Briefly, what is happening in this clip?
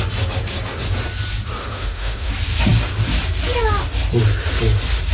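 A gas stove's enamel top being scrubbed by hand: a quick, continuous run of rubbing strokes.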